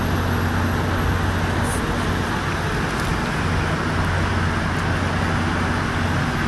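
Steady outdoor background noise: a continuous rushing haze over a low hum, with no distinct event standing out.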